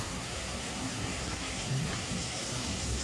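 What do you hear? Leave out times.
Wind buffeting the microphone outdoors.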